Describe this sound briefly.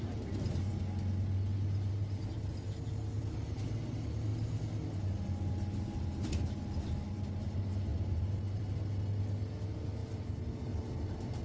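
Scania K230UB city bus's diesel engine running under way, a steady low drone whose pitch rises and falls in steps as the bus speeds up and slows, with a few short rattles.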